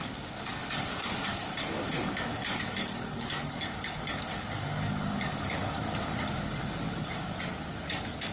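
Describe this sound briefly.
Diesel engine of a loaded dump truck running as it pulls away and drives off, with many sharp metallic rattles and knocks from the body and load over the rough ground.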